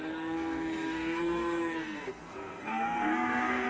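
Cattle mooing: two long calls. The first lasts about two seconds, and the second begins about three seconds in.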